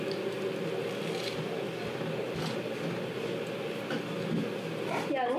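Steady fan-like hum with faint rustles and small clicks of hands opening a packet. A voice comes in about four and a half seconds in.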